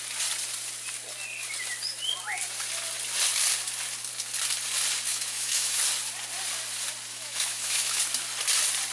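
Dry, dead banana leaves rustling and crackling in irregular bursts as they are torn from the plants and gathered up by hand, with a steady low hum underneath.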